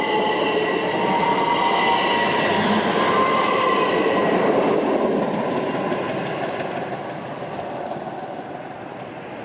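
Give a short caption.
A red electric multiple-unit passenger train runs past the platform.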